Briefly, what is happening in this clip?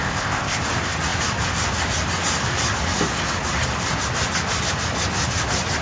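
Sandpaper on a hand sanding block rasping over body filler on a pickup's steel front fender, in quick, even back-and-forth strokes.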